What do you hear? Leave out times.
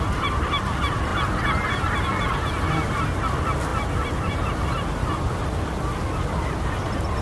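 A large flock of geese calling continuously, many short honking calls overlapping into a dense chatter, over a low steady rush of background noise.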